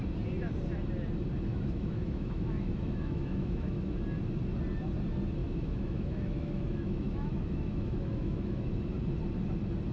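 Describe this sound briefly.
Boeing 747-400 cabin noise in flight: a loud, steady, deep rush of airflow and engine noise that holds even throughout.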